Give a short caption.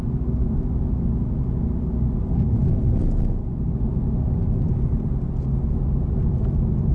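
Honda Civic Type R's 2.0-litre turbocharged four-cylinder engine and road noise heard from inside the cabin while driving.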